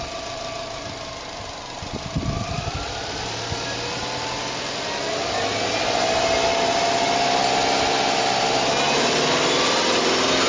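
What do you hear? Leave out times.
Subaru Legacy Touring Wagon 2.0GT's turbocharged EJ20 flat-four idling steadily.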